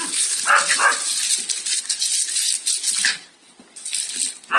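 Smooth fox terrier barking in short bursts at the hissing spray of a garden hose spray gun; the spray stops for about half a second around three and a half seconds in.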